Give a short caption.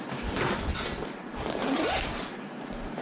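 A clear plastic zippered pouch being handled and opened while a drill is lifted out of it: scattered quiet crinkles and rustles.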